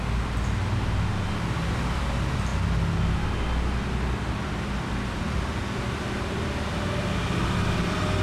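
Steady low hum with an even hiss over it, unbroken throughout: constant background noise of a motor, fan or electrical hum, with no distinct events.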